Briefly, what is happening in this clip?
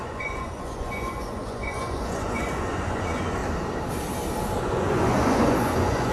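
Amtrak California bilevel passenger cars rolling past as the train pulls out of the station.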